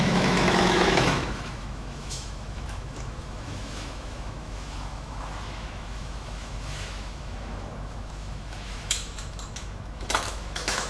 Berlin Bürknerstr., backyard window - workers, chain saw
workers cutting branches from a tree
(Sony PCM D50)